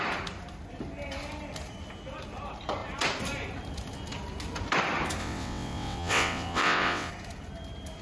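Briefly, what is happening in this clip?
Fully involved apartment fire burning, with about a dozen sharp, loud pops and cracks at irregular intervals over a steady rushing background.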